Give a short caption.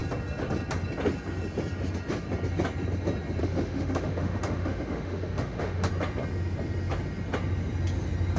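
MBTA commuter rail train pulling out of the station: the diesel locomotive's steady low drone runs throughout.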